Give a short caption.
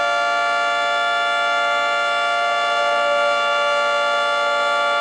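Federal Signal 2T22 outdoor warning siren sounding its steady alert signal: a loud, held chord of tones that neither rises nor falls.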